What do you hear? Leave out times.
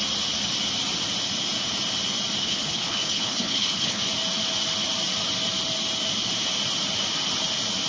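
Belt-driven horizontal band saw running steadily in a sawmill: a continuous high hiss and whine from the blade and drive.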